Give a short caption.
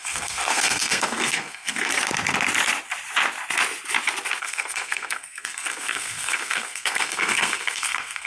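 Paper being handled and crinkled close to the microphone: scratchy rustling with many small crackles, coming in uneven bursts.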